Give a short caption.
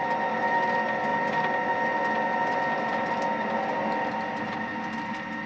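Heavy farm machinery running, heard as a loud, dense mechanical noise.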